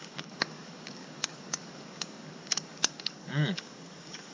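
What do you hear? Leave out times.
Campfire crackling.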